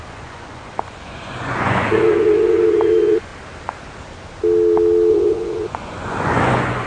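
Telephone ringing tone heard from a mobile phone held to the ear: a steady two-note tone sounds twice, each a little over a second long with a gap of about the same length, and a shorter, higher beep follows near the end. Cars pass by in whooshes.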